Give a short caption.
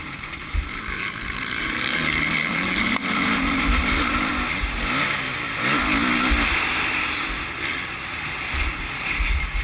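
Motocross bike engine running hard, its revs climbing and dropping back again and again as the rider accelerates and shifts. Wind rushes over the microphone, and there are low thumps from the bumps in the dirt track.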